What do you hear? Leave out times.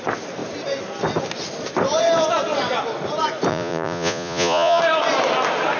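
Shouting voices in the boxing arena with the sharp smacks of gloved punches landing, several quick impacts scattered through.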